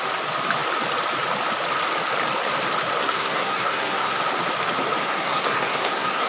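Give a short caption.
Mountain stream rushing over and around boulders, a steady rush of white water with the microphone close to it. A faint steady tone runs through it.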